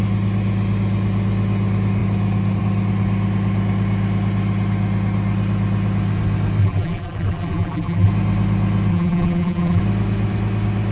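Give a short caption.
Freightliner M2 tow truck's engine idling steadily.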